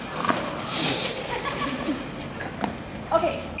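Several people talking in the background, with a few light knocks. Clearer speech starts near the end.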